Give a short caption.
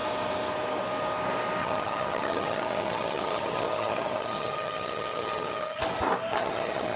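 Vacuum cleaner running with a steady whine over the hiss of suction through its hose.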